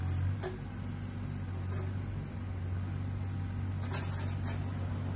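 Wacker Neuson EZ28 mini excavator's diesel engine running steadily, its low hum easing a little about half a second in, with a few light knocks from the machine.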